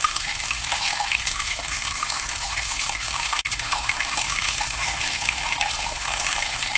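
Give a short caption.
Small tabletop cement waterfall fountain running: thin streams of water trickling and splashing steadily into its basin.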